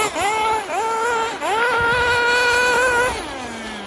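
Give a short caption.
Kyosho MP9 TKI4 RC buggy's nitro engine revving hard, high-pitched and screaming at full throttle in sustained runs.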